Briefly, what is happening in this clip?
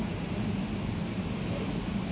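Steady rushing background noise of a large indoor arena, even throughout with no distinct sounds standing out.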